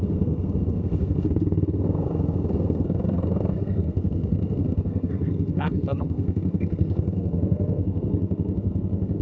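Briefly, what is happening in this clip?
Motorcycle engine running steadily at low revs, heard close up from the rider's own bike, with no revving or changes in pitch.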